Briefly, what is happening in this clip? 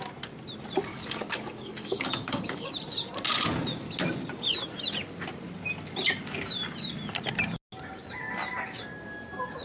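A flock of young chickens peeping and clucking while feeding, many short high calls one after another.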